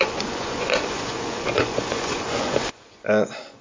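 Three faint clicks about a second apart: a Phillips screwdriver working a back-cover screw of a handheld multimeter loose, with the audio cut to silence near the end.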